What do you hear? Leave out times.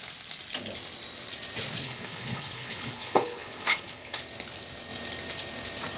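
Egg frying in hot oil in an aluminium wok.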